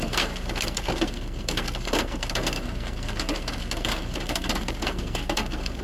Soundscapes > Indoors
RAINGlas-Samsung Galaxy Smartphone, CU On Car Roof Nicholas Judy TDC
Raining on a car roof.
car, Phone-recording, rain, roof